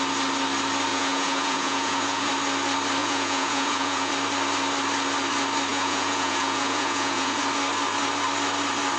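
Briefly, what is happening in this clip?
Electric mixer grinder running at speed, grinding cooked tomato chutney with a little water in its steel jar, with a steady motor hum over a loud whirring noise.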